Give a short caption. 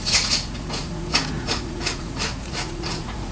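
Silk moth caterpillar chewing leaves.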